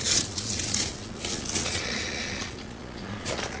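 Blue masking tape being peeled off a sneaker's painted midsole: a soft, papery ripping, with a short rip soon after the start and a longer, steadier peel about halfway through.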